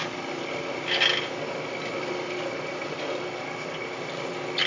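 A metal spatula scraping meat filling off a stainless steel tray in short strokes, once at the start, once about a second later and twice near the end, over a steady machine hum.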